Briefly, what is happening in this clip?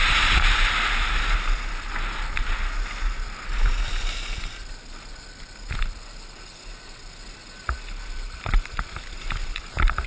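Skis hissing and scraping over groomed snow, with sharp knocks scattered through.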